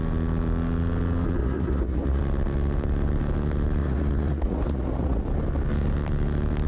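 Bajaj Dominar 400's single-cylinder engine running through an aftermarket full-system exhaust at riding speed, a loud steady drone. The engine note wavers about two seconds in and eases off briefly near the five-second mark before steadying again.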